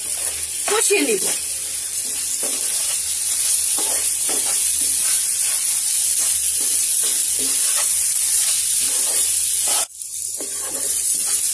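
Wooden spatula stirring and scraping rice and lentils as they roast in oil in a frying pan, over a steady sizzle. A short, louder sound comes about half a second in, and the sound cuts out for a moment just after ten seconds.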